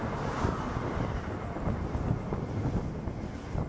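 Amtrak passenger train's stainless-steel cars passing close along the platform at speed: a steady rumble and rush of wheels and air, mixed with wind buffeting the microphone, with a few sharp clacks near the end.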